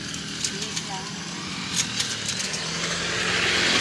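Outdoor ambience of faint voices, with the noise of a motor vehicle growing steadily louder toward the end.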